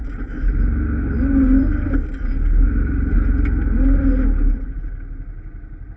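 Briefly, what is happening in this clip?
ATV engine running under changing throttle over rough ground, its revs rising and falling.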